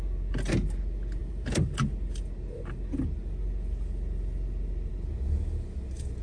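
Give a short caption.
Car heard from inside the cabin at idle and low speed: a steady low engine and road rumble, with a few sharp clicks.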